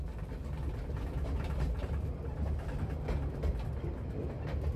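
Narrow-gauge railway carriage running along the track, heard from on board: a steady low rumble with a few short knocks from the wheels and running gear.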